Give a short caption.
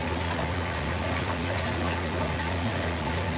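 Steady rain falling in woodland, an even hiss, with a low steady hum underneath and a few faint ticks.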